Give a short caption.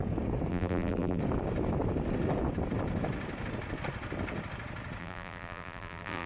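Honda CRF300L's single-cylinder engine running while the bike is ridden, with wind buffeting the dash cam's microphone.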